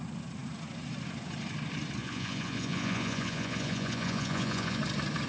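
Cessna 152's four-cylinder Lycoming engine and propeller running at low taxi power after landing, getting louder from about one and a half seconds in as the plane rolls closer.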